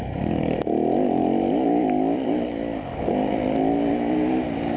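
Dirt bike engine heard from the rider's seat while riding a motocross track, its pitch rising and falling with the throttle. It drops off briefly about three seconds in, then climbs again.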